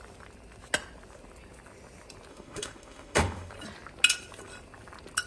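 Kitchen utensils clinking against a ceramic jar and the pan as salt is added to the simmering dal: four separate sharp clinks, the two loudest near the middle, one ringing briefly.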